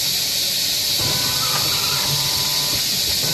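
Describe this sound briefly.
Bottle rinsing and filling monoblock running, with a loud, steady hiss throughout.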